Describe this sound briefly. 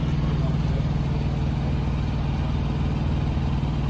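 Harley-Davidson FXDR's Milwaukee-Eight 114 (1868 cc) V-twin engine idling steadily through its 2-into-1 exhaust.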